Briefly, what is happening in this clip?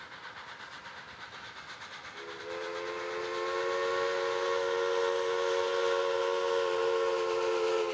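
Steam locomotive No. 7470 coming on with a rumble.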